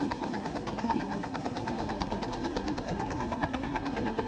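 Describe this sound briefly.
A 7½-inch gauge live steam locomotive and its riding cars running along the track: a steady run with a fast, even pulse throughout.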